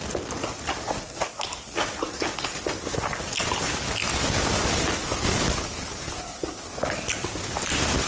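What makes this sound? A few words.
eating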